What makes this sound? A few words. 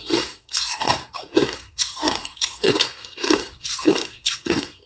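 ice chewing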